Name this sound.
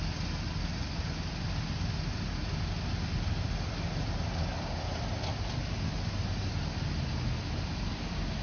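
traffic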